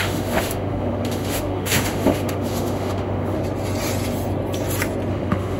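Sheets of drawing paper rustling and sliding as they are handled and shuffled through in a stack. The noise comes in several short bursts, the loudest about two seconds in, over a steady low hum.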